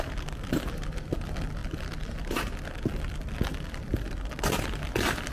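Footsteps at a steady walking pace, about two steps a second, crunching over a steady low background noise.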